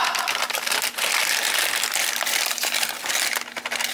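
Rustling and rummaging of objects being handled: a crinkling rustle full of small sharp clicks, over a faint steady hum.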